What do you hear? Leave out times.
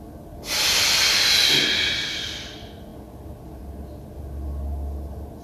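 A man breathing hard while holding bodybuilding poses.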